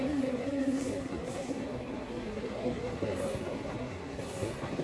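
Passenger coaches of an Indian Railways train rolling past: a steady rumble of wheels on rails under a low hum that slowly fades. Several short, high wheel squeals come through it.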